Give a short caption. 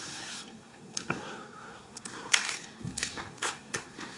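A man biting into a crunchy deep-fried Jack in the Box taco and chewing it.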